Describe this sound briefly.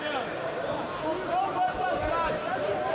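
Several people shouting in an indoor sports arena, raised high-pitched calls one over another above the crowd's murmur.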